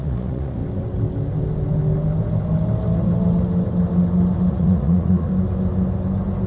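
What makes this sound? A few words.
bus engine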